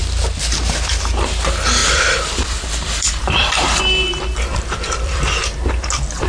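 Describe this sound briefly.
Close-up eating sounds of two people at a meal of spicy beef soup and side dishes: chewing and crunching, with many scattered sharp clicks through the whole stretch.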